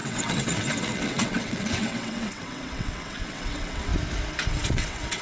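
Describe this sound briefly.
A home-built electric rail vehicle pulls away from a standstill and rolls along the track.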